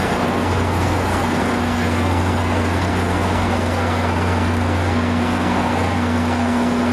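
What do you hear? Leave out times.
Steady low drone of stationary commuter trains idling at a platform, a constant deep hum with a higher steady tone that fades in and out.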